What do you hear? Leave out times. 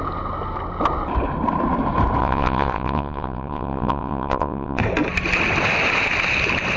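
Kayak paddle blades splashing through the water in quick hard strokes, with water sloshing against the hull and wind on the microphone.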